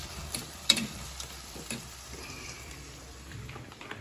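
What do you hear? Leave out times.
Corned beef, onions and tomatoes frying gently in a pan, a light sizzle with a few sharp clicks spread through.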